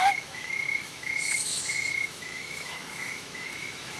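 Cricket chirping steadily: a short high chirp repeated about two to three times a second.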